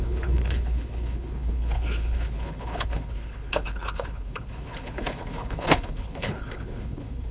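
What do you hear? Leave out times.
Irregular small clicks and scrapes of a screwdriver and a stiff #6 copper ground wire being worked into the ground bar of a breaker panel, over a low steady rumble.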